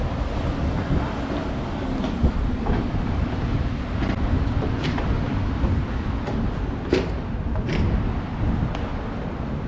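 Steady low rumble of outdoor city ambience, wind and distant traffic, with scattered sharp clicks and taps, a few of them ringing briefly.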